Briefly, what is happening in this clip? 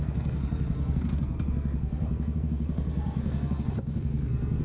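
A 1992 Harley-Davidson FXRP's 1340cc Evolution V-twin running steadily at low speed, with a fast, even low pulse.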